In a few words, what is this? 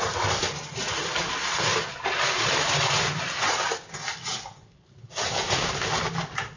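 aluminium foil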